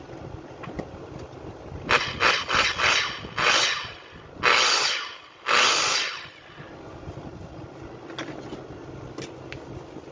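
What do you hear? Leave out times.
Workshop handling sounds: scattered sharp clicks and knocks of tools and metal parts against a steady low hum.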